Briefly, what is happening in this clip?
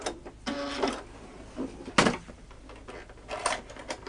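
Irregular small clicks and taps of hands working at a home sewing machine's needle plate and opening its drop-in bobbin cover.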